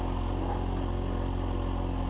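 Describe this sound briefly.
A motor vehicle's engine running steadily.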